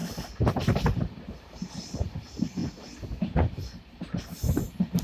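Passenger train running, heard from aboard: a rumble of wheels on rail with irregular knocks and clatter throughout.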